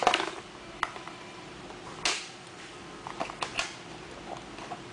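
Light clicks and rattles of plastic parts and a cable being handled at a motorcycle's exhaust valve servo motor: a quick flurry at the start, a single click about a second in, a soft brushing sound after two seconds, and a few quick clicks near four seconds.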